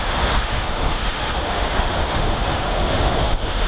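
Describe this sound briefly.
Steady rushing of airflow over the microphone of a camera carried aboard a Sky Climber model plane in flight.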